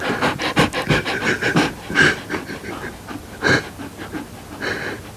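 Husky panting close by, quick even breaths that fade after about two seconds. A few faint short sounds follow.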